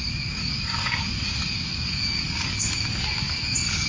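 Steady high-pitched insect buzz, with a couple of faint short clicks about two and a half and three and a half seconds in.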